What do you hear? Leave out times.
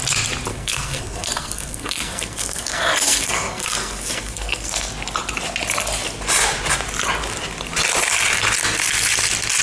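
Close-miked eating: chewing mouthfuls of luchi and potato curry, with many small wet mouth clicks.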